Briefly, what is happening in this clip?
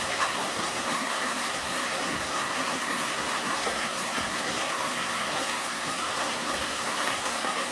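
Water running down a narrow, partly frozen waterfall in a rock cleft into a mountain stream, a steady, even rush.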